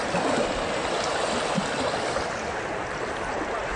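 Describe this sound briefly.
River water flowing out into a lake, a steady rippling wash.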